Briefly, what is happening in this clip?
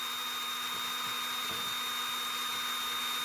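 Power drill running steadily in reverse with a high, even whine, turning the drive screw of a 1994–2004 Ford Mustang power seat track to work the stuck rail along. The pitch holds constant, with no speed change, through the run.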